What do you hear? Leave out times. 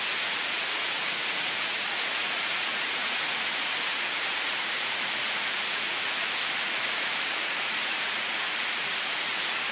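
Heavy rain falling in a steady, even hiss that does not let up.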